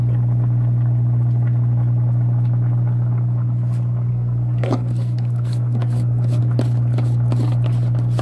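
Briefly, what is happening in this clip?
Steady low hum from a kitchen appliance running beside a simmering pot.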